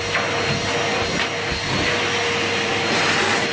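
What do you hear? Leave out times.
Numatic Henry Turbo cylinder vacuum cleaner running, a steady motor whine over the rush of suction as the hose tool works the carpet edge. Scattered knocks sound throughout.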